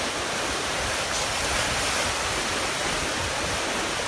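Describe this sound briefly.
River rapids rushing steadily around a boat running whitewater: an even roar of moving water.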